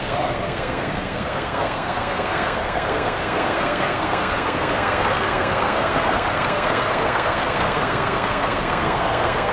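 Indistinct chatter of many people talking at once, heard as a steady, fairly loud background with no single clear voice.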